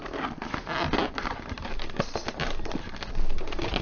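Foil (Mylar) balloon crinkling and crackling as it is handled and its neck is pushed onto a plastic balloon stick, in irregular crinkles with a louder rustle about three and a half seconds in.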